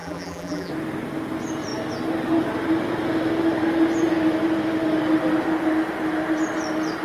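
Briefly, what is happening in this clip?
Distant EMD WDP-4D diesel locomotive's 16-cylinder two-stroke engine working as it hauls a passenger train up a gradient.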